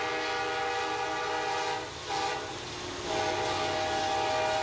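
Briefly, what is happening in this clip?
Diesel locomotive air horn on a Norfolk Southern freight train, sounding a multi-note chord. It gives several long blasts.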